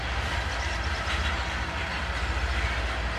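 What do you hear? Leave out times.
Loaded coal hopper cars of a freight train rolling past: a steady rumble of steel wheels on rail, with a faint thin high whine now and then.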